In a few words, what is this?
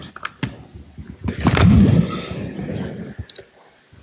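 cable plugging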